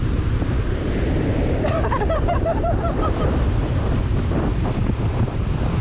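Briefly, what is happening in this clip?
Ocean surf washing steadily with wind buffeting the microphone, a constant loud rush with no breaks.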